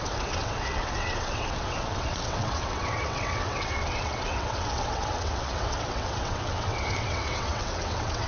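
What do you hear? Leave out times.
Steady rain falling.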